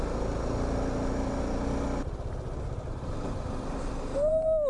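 BMW G 310 RR's single-cylinder engine running under way, with wind rush on a helmet-mounted mic; the engine note changes about two seconds in. Near the end comes a short falling vocal exclamation.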